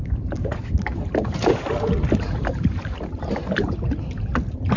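Water lapping and slapping against a small boat's hull, with a few brief splashy knocks and a low wind rumble on the microphone.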